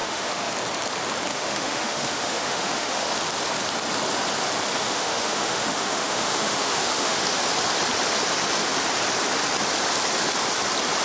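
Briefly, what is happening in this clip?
Steady rain falling.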